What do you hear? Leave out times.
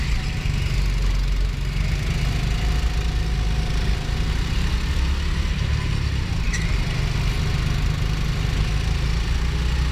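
Go-kart engine running from on board at racing speed, its revs rising and falling as the kart goes through the corners.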